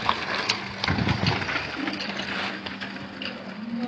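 Small children's bicycle with training wheels rolling over rough concrete, its tyres grinding and the frame and training wheels rattling with scattered clicks, with a louder rumble about a second in.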